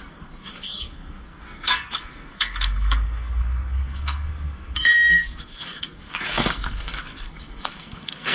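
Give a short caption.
Sharp metal clicks and knocks of a small tool working the clamp that fixes a scythe blade to its metal snath.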